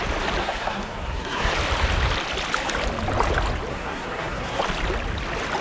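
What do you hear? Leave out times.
Small waves from a calm sea lapping at the water's edge, with the hiss and fizz of water washing up over sand and draining back.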